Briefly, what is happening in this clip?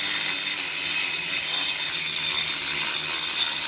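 A 4.5-inch angle grinder with a diamond turbo wheel grinding thinset mortar off a concrete floor. It runs steadily at full speed with a high motor whine over the scraping of the wheel on the floor.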